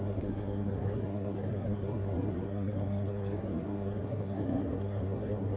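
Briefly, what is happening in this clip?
Steady hum inside a stopped Akita Shinkansen Komachi (E3-series) passenger car, its onboard equipment running, with a constant low drone.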